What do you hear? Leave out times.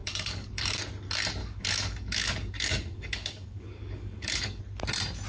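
Ratchet spanner tightening the bolts of a bracket on a metal sofa-bed frame.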